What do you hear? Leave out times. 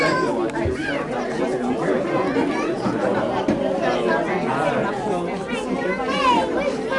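Overlapping chatter of a crowd of young children and adults, many voices talking at once with high children's voices standing out, none clear enough to make out words.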